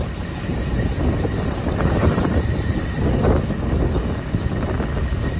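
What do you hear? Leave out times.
Loram rail grinder train running on the track: a loud, dense, steady noise with a faint steady high tone through it, and wind on the microphone.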